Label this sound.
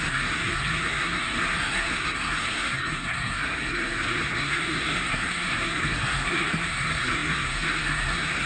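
snowmobile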